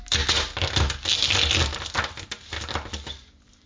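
Aluminium drinks can, made brittle by gallium, crunching and cracking apart as a hand presses it flat. A dense run of sharp cracks that thins out and dies away about three and a half seconds in.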